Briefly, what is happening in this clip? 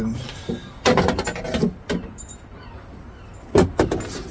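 The white plastic door panels of a Russell Hobbs tumble dryer clicking and knocking against each other as they are handled and separated.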